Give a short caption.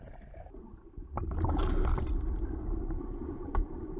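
Swimming-pool water heard underwater through a GoPro in its waterproof housing: gurgling water movement with scattered clicks and knocks.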